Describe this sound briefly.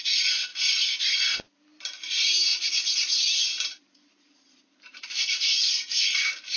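A small abrasive stone rubbed by hand along the inner edges of a cast-iron mini lathe bed, a dry rasping scrape in quick back-and-forth strokes, deburring the sharp edges.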